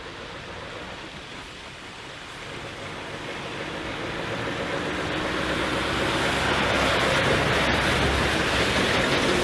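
Scania truck and bulk tanker trailer driving slowly past, diesel engine running and tyres rushing on the wet road. It grows louder from about three seconds in and is loudest near the end as it passes close by.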